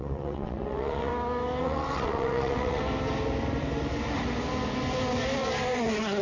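Rally car engine revving hard as the car approaches on a mountain stage, with a gear change about one and a half seconds in. The revs fall away sharply near the end.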